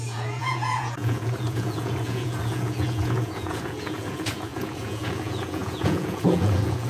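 Hens clucking in short calls, heard over a steady low hum, with one sharp knock about six seconds in.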